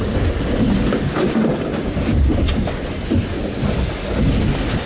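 Wind buffeting the camera's microphone aboard a boat at sea: an uneven low rumble that swells and dips.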